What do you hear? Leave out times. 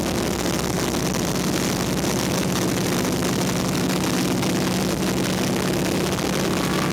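Vintage open-cockpit biplane's engine and propeller running in flight, with heavy wind rush over the open cockpit: a loud, steady drone.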